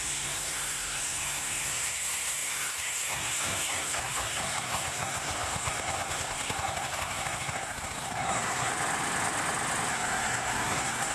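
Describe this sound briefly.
A small engine runs an organic-waste chopper with a 12-blade cutter.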